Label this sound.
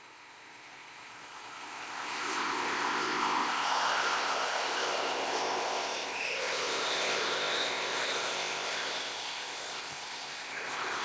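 freight train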